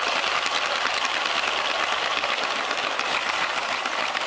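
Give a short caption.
A LEGO train running over plastic track, heard close up from on board: its wheels and motor make a steady, dense clatter.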